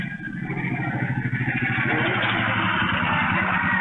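Motorcycle engine running as it rides up and pulls in close, growing steadily louder. It is picked up by a CCTV camera's microphone, so it sounds thin and muffled.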